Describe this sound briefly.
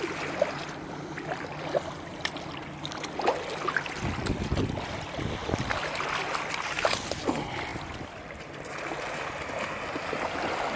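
Shallow river water splashing and lapping as a husky wades and runs through it, with small waves washing at the shore.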